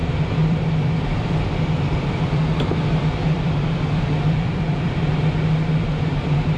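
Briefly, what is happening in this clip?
Steady rush of airflow past a Blaník glider's canopy and over the camera in gliding flight.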